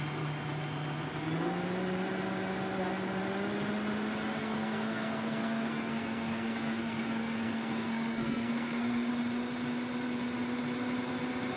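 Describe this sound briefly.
Vitamix E310 blender motor running at high speed, blending a green juice of water, leafy greens, apples, cucumbers and ice.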